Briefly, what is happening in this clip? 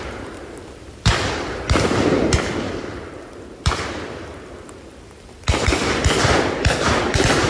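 Shotguns firing on a driven duck shoot.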